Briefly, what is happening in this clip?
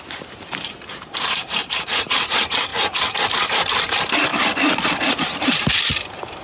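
Wooden-framed bow saw cutting through a thin green log in quick, even back-and-forth strokes.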